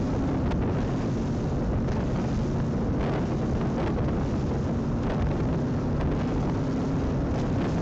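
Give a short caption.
Cigarette-type offshore powerboat running at speed, its engines a loud steady drone under the rush of wind on the microphone.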